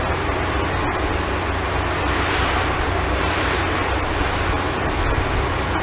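Steady rushing background noise, a broad hiss over a low hum, without change or distinct events.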